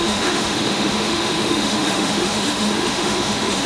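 RepRap Huxley 3D printer printing, its stepper motors whirring steadily under a thin steady tone.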